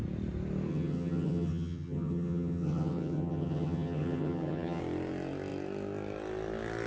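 Motorcycle engine running close by, its pitch climbing steadily over several seconds as it revs up.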